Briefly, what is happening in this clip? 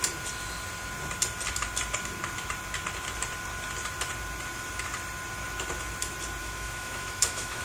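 Typing on a computer keyboard: irregular keystroke clicks in quick runs with short pauses, over a steady faint high hum.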